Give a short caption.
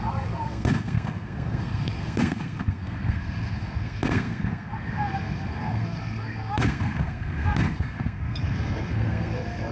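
Aerial fireworks display.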